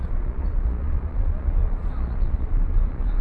The the Bund History Museum, Huangpu District - In the square
Many tourists in the square, Traffic Sound, Street with moving pedestrians, Ships traveling through, Binaural recording, Zoom H6+ Soundman OKM II
Huangpu, Shanghai, China, 25 November 2013, 13:50